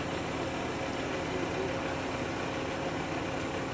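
Heavy diesel engine of a truck-mounted crane running steadily, a constant drone with a held tone while the crane holds its load.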